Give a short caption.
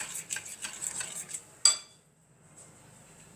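A spoon beating cream and condensed milk by hand in a cut-glass bowl: quick clinks and scrapes of the spoon against the glass, some of them ringing.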